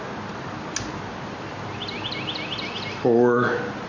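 A single sharp click about a second in, then a quick run of short high chirps, about seven in a second, from a small bird, followed near the end by a brief spoken word.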